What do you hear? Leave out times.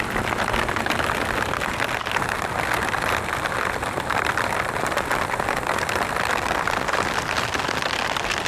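Steady rain falling on the garden soil and grass, a continuous hiss made of many small drop ticks.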